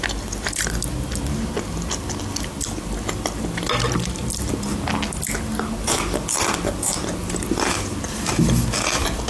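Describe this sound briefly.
Close-up chewing and mouth sounds of someone eating khinkal, soft boiled dough with minced meat, with frequent small sharp clicks and smacks from the mouth.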